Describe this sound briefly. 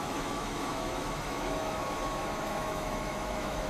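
Sharp Crown BL608 robot vacuum cleaner running on a hard tile floor in its automatic spot-clean mode: a steady suction hiss with an even motor whine, and a couple of light clicks.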